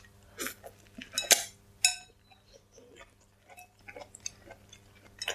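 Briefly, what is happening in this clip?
Close-miked chewing and wet mouth sounds of a person eating noodle soup, with many short, sharp clicks and smacks.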